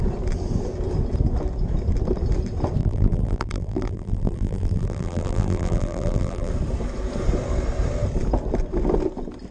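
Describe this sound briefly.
Cyclocross bike ridden over rough dirt and grass: knobby tyres rumbling, with the chain and bike rattling and clicking over bumps and wind buffeting the microphone.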